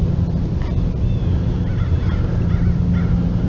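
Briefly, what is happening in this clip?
Birds chirping and calling in short, scattered notes over a steady low hum.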